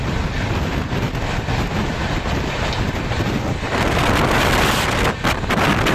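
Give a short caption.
Wind buffeting the microphone and the running noise of a passenger train's coaches at speed, heard from an open train window.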